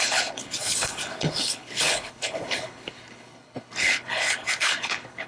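Hands handling a sheet of contact paper and leather on a cutting mat: crinkly rustling in short bursts, with a pause around two and a half to three and a half seconds in.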